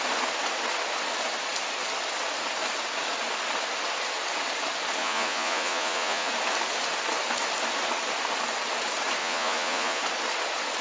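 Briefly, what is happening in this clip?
Heavy rain falling steadily, a dense, even hiss of drops with no thunder.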